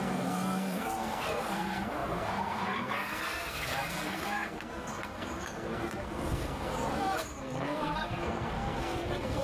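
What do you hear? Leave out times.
Two drift cars, a Nissan 200SX and a BMW, sliding in tandem with their tyres squealing and skidding. Both engines rev hard.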